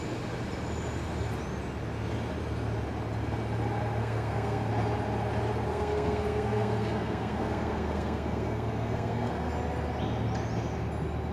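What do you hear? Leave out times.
City street ambience.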